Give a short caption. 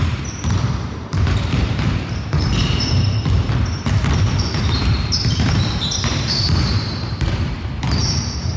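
Several basketballs bouncing on a hard sports-hall floor, the thuds irregular and overlapping, ringing in the large hall. Short high squeaks come and go over the bouncing.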